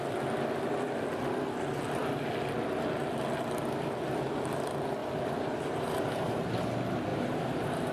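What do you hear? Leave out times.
Several Whelen NASCAR Euro Series stock cars' V8 engines running hard as a pack passes through a corner. Their notes overlap into one steady, loud drone, with slight rises and falls in pitch.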